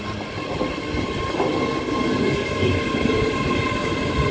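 ScotRail Class 385 electric multiple unit, two units coupled, running into the platform: a steady electric whine of several held tones over the rumble of the wheels, growing louder as it draws alongside.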